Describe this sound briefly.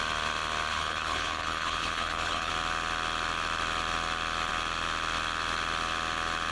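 Motor and propeller of a radio-controlled model aircraft in flight: a steady whine with several pitches.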